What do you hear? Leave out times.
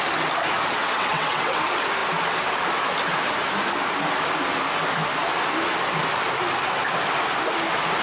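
Heavy typhoon rain falling steadily, splashing onto standing floodwater and hard surfaces.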